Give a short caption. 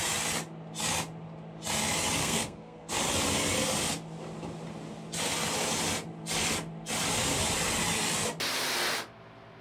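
IxirPro 30 oz spray foam can on its applicator gun, hissing as foam is sprayed.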